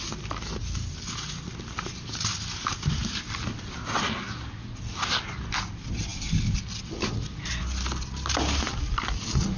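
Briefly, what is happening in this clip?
Dry red dirt blocks crushed and crumbled in bare hands, with irregular gritty crackling as powder and fragments trickle onto loose dirt.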